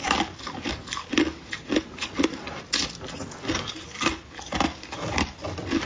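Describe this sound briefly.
Crushed ice being bitten and chewed close to the microphone: repeated crunches and crackles in runs with short gaps.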